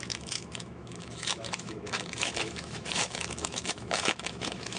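Crinkling and rustling of a trading-card pack and its cards being handled: irregular crackles and paper-like scrapes.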